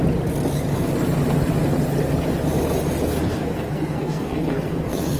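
Fishing boat's engine running steadily under way, a low hum under the rush of water past the hull, the hiss swelling and easing a few times.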